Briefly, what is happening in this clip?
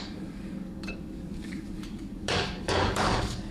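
Metal parts of a 700R4 transmission front pump knocking against the cast aluminium pump body as the steel straight edge and rotor are handled: a few faint ticks.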